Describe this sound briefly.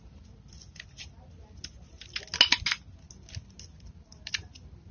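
Scattered small clicks and rustles of insulated wires being handled, twisted and fitted into the screw terminals of a magnetic contactor.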